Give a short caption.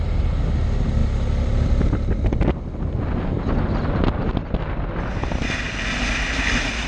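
BMW adventure motorcycle being ridden on a gravel road, its engine running under heavy wind rumble on the helmet camera's microphone.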